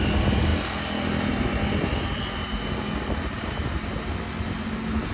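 Motorcycle engines running at road speed with wind rushing over the microphone, a steady low engine hum under a dense rumble.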